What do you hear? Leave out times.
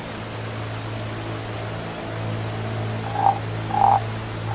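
Steady rush of a waterfall.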